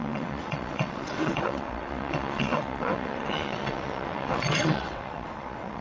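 Light clicks and clinks of a fender-eliminator bracket and its wires being handled as twisted LED wires are threaded through a small hole in the bracket, with a louder cluster of clinks about four and a half seconds in.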